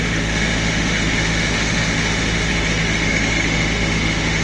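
Generator engine running steadily, a constant low hum with no change in speed.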